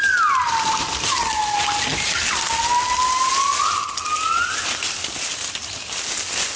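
Gibbon calling: one long whistled note that starts high, slides down, then climbs slowly back up over about five seconds, with light crackling throughout.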